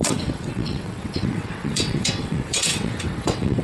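Sharp clicks and taps of metal rulers and a metal square being set down and shifted on a plywood board, about six in all, with soft handling rustle between them.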